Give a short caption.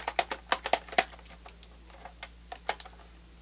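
Scattered small plastic clicks and taps from handling a VHS cassette shell during reassembly.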